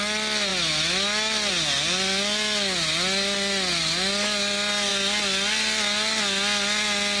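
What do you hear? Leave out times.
Petrol chainsaw at full throttle cutting timber.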